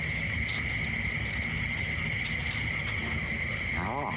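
Steady high-pitched chorus of crickets, one continuous shrill trill that does not change, over a low rumble.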